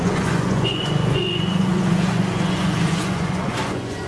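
Road traffic: a steady engine rumble, with a brief high tone about a second in.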